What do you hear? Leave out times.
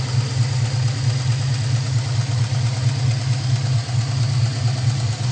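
A 1993 GM LT1 5.7-litre small-block V8 idling steadily, with a lifter tick that the owner put down to running thin 5W-30 oil.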